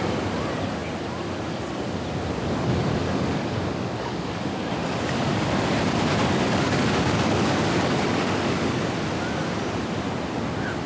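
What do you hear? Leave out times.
Ocean surf.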